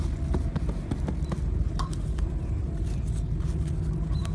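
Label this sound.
clicks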